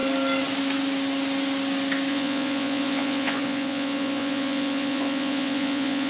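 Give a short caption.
Vertical single-beam hydraulic log splitter running with a steady hum.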